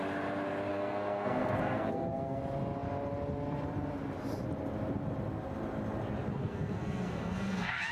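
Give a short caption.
Racing car engines running hard as several cars pass one after another on a circuit, their engine notes rising and falling through gear changes.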